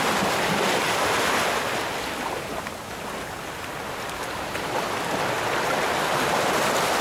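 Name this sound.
ocean waves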